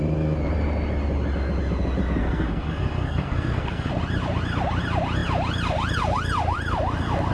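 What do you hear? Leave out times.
Superbike engine running under the rider on a winding road.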